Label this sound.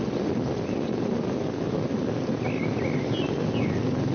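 rain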